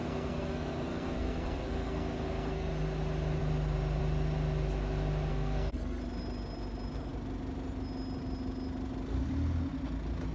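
Inside an Alexander Dennis Enviro200 bus: its loud cabin fan and engine give a steady hum. About halfway through the sound cuts to the same bus heard from the kerb, its engine running and picking up as it pulls away, with street traffic around.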